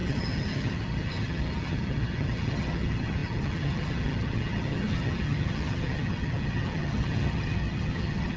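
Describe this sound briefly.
Indian Railways freight train of open-top wagons rolling past.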